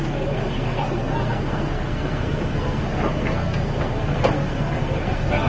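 Open-air soccer field ambience: a steady low hum, faint distant shouts from players, and one sharp knock about four seconds in.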